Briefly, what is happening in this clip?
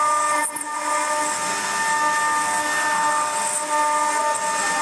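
Stone CNC router spindle whining steadily as its tapered bit grinds a groove into a stone slab under a water spray, with a high hiss over the whine.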